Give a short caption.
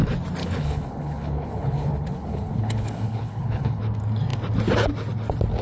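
Small scrapes and a few sharp clicks of fingers working the camshaft position sensor's plastic wiring plug, over a steady low hum.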